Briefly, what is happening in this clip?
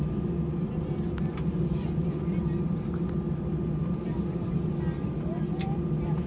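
Airbus A320 cabin noise while taxiing: the engines running at low power with a steady drone and a thin steady whine above it. Passengers' voices are faintly audible underneath.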